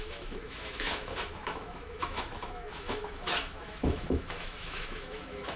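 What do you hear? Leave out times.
Hands unsealing and opening a cardboard trading-card hobby box. There is scattered rubbing, peeling and crinkling of the wrap and box, broken by a dozen or so sharp clicks and light knocks as the lid and inner pieces are handled.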